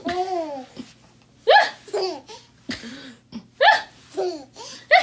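A baby laughing in short, high-pitched bursts as he is tipped backward, three of them loud, with a woman laughing along.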